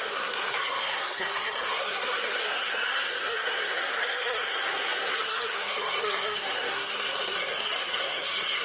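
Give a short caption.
Electric motor of a Playmobil radio-controlled freight train, whining steadily as it runs along its plastic track.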